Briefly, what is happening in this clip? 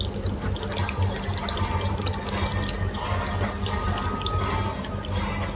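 Acrylic pouring paint dripping off the corner of a tilted canvas onto the table: faint, scattered small drips and ticks over a steady low hum.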